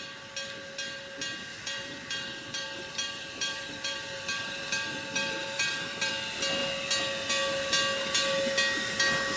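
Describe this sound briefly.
Steam locomotive 7470, a 0-6-0 switcher, working under load as it draws near and passes: evenly spaced exhaust chuffs with steam hiss, growing steadily louder and a little quicker, over a steady whine.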